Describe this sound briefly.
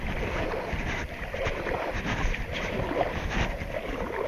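Steady low rumble and rushing noise of a boat under way, with wind on the microphone and scattered knocks.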